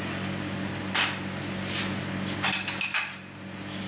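Kitchen utensils and dishes clinking and knocking on the counter: one knock about a second in, then a quick cluster of clinks about two and a half seconds in, over a steady low hum.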